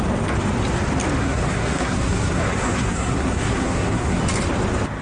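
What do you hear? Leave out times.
Steady rumbling background noise with scattered light clicks and clinks from metal egg-bread baking moulds being handled in the oven.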